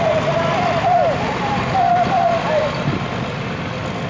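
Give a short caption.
Antique John Deere tractor engine running steadily as it moves down the pull track with a sled behind it, with people's voices talking over it several times.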